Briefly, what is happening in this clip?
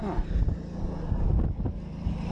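Suzuki RF600 inline-four motorcycle engine in a dune buggy, running steadily with heavy wind buffeting on the microphone, with a few sharp knocks.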